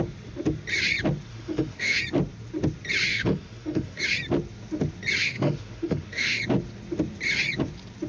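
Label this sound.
windshield wiper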